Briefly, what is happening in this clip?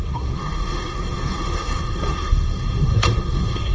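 Wild turkey calling over a steady low rumble.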